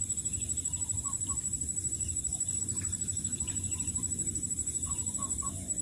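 Insects droning steadily at a high pitch, pulsing at about a dozen beats a second, with a few short faint chirps around four and a half seconds in.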